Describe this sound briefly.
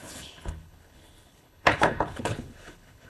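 Wooden boards being lifted, shuffled and set down, knocking and clattering against one another in a series of separate knocks.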